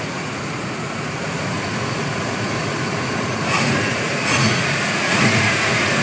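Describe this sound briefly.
1994 Chevy S10's 4.3-litre V6 idling steadily.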